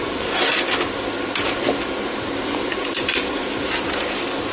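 A few faint, light clicks and taps, small objects handled on a wooden workbench, over a steady low room hum.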